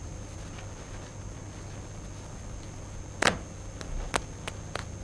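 Writing on a board: one sharp, quickly falling stroke about three and a half seconds in, then a run of short taps, about three a second. A steady low hum lies underneath.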